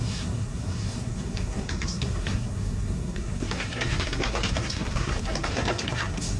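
A quick, irregular run of small plastic clicks and crackles from plastic paint cups and bottles being handled. It starts about one and a half seconds in, grows busiest past the middle and stops shortly before the end, over a steady low hum.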